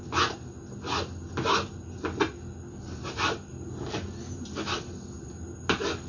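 Kitchen knife slicing raw chicken breast into strips on a wooden chopping board: short, irregular cutting and scraping strokes, about one a second, the sharpest near the end.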